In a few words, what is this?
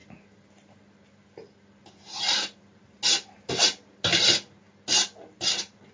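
spoon on plate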